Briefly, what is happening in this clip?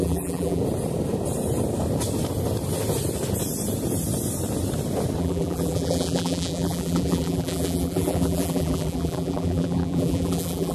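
Passenger train running along the line, heard from the coach's open doorway: a steady noise of wheels on the rails, with no speech.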